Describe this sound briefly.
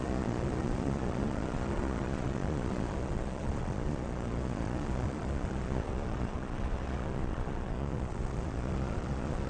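Motorcycle being ridden at speed: a steady rush of wind over the helmet camera with the engine running underneath.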